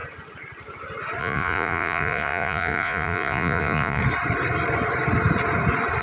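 A vehicle engine running low and steady, with wind rumbling and buffeting the microphone in uneven low thumps. It dips for about the first second, then grows louder.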